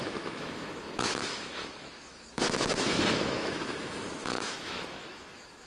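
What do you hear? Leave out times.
Maxsem MC125 fireworks cake (88 shots, 20, 25 and 30 mm calibre) firing.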